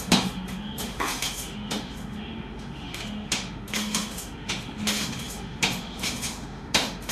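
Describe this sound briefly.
Dough of turmeric and flour being kneaded by hand on a brass plate: irregular light clicks and clinks of the metal plate, some a little louder, over a steady low hum.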